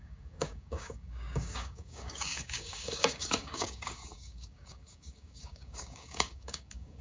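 Paper stickers being peeled from a sheet and pressed down onto a planner page: soft rustling and rubbing with scattered light ticks, and two sharp clicks, one about half a second in and one near the end.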